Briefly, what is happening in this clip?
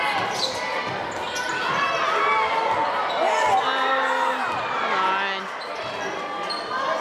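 Basketball being dribbled and bouncing on a hardwood gym floor during play, under constant crowd voices and shouting in the gym.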